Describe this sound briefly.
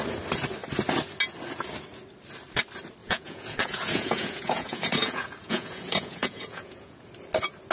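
Hammer blows on a ribbed steel bar used as a chisel, chipping gold-bearing ore out of the rock vein.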